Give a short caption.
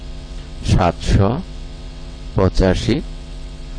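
Steady electrical mains hum throughout.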